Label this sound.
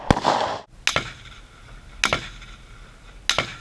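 gunshot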